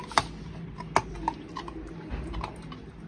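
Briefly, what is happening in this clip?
A Labrador puppy chewing and crunching a treat: irregular sharp crunches.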